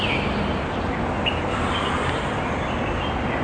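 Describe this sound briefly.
Outdoor ambience: a steady rush of background noise with small birds chirping over and over in short, high calls.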